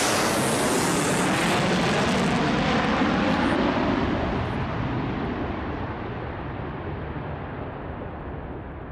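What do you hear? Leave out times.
B-1B Lancer bomber's four afterburning turbofan jet engines, at takeoff power, passing low overhead.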